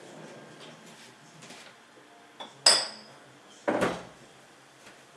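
A sharp clink with a brief ringing tone about three seconds in, then a heavier knock a second later, over faint room noise.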